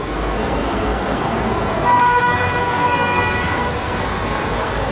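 Steady street traffic noise, with a vehicle horn sounding one steady note for about a second and a half a couple of seconds in.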